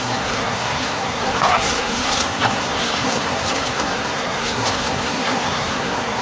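Soft handling sounds of hands placing and pressing crispy chicken strips onto a tortilla on a plastic cutting board: light rustles and a couple of soft taps, the loudest about one and a half seconds in, over a steady low hum.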